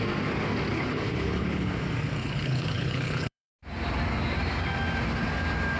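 Car engine and tyre noise heard from inside a moving car: a steady low rumble. It drops out for a moment just before three and a half seconds in, then carries on the same.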